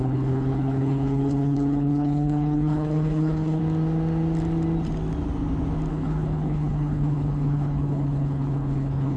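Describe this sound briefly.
Toyota 2JZ straight-six with a single turbo, pulling under gentle throttle, its note climbing slowly through each gear. The revs drop back at four gear changes.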